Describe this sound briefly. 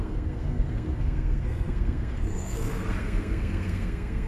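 Engine and road noise inside a moving Toyota: a low, steady rumble.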